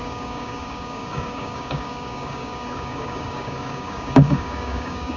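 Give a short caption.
Steady electrical hum and hiss from a desk microphone.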